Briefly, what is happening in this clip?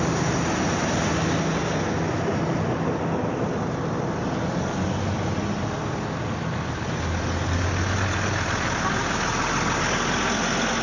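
Heavy diesel trucks driving past one after another, with their engines and tyres running steady and loud.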